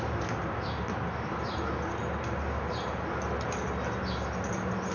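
Outdoor garden ambience: small birds give short, falling chirps every second or so over a steady background hum. A single sharp click comes about three and a half seconds in.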